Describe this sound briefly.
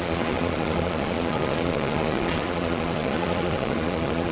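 Tractor's diesel engine running steadily as it tows a passenger trailer, heard from the trailer just behind it.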